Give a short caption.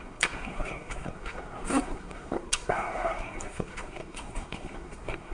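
Close-miked chewing of kimchi stew with pork belly, tofu and rice: wet mouth sounds with many short sharp clicks scattered throughout.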